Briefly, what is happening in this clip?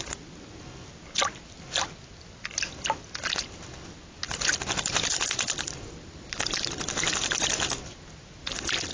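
Male Eurasian blackbird bathing, fluttering its wings in shallow water and sending up bouts of splashing. A few short splashes come first.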